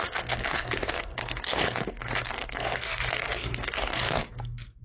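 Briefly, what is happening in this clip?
Foil trading-card pack wrapper crinkling and tearing with a dense crackle of sharp clicks as it is handled and opened.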